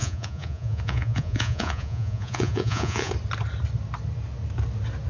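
Computer keyboard keys clicking in short, irregular runs over a steady low electrical hum.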